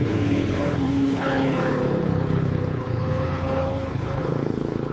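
A motor vehicle's engine running, its pitch climbing over the first couple of seconds and then holding fairly steady, as when a vehicle accelerates on a mountain road.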